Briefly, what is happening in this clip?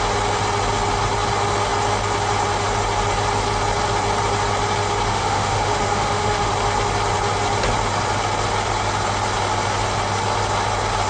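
Raglan 5-inch lathe running steadily with a constant motor hum, taking a light cut of about a millimetre.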